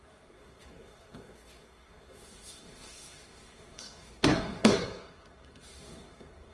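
Aikido breakfall: two loud slaps on the mat about half a second apart as the thrown partner lands, a little past the middle.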